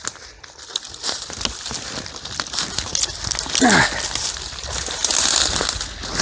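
Walking and pushing through dense, dry undergrowth: leaves and twigs rustling, crackling and snapping underfoot and against the body, with the densest crackling a little past halfway. A short falling creak or squeak comes about three and a half seconds in.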